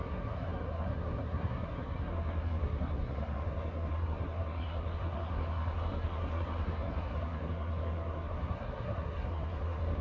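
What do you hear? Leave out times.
Diesel engines of a coast guard patrol vessel running, a steady low drone with a hum.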